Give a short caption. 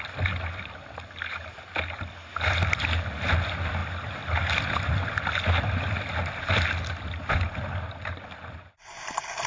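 Whitewater rapids rushing and splashing over a kayak and its low-mounted camera.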